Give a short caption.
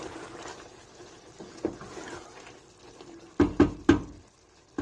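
Mutton liver frying with a steady sizzle in a steel pot while a wooden spoon stirs it, with scattered knocks of the spoon against the pot.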